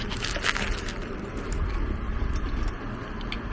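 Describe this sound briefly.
Biting into and chewing a spam-and-egg burger.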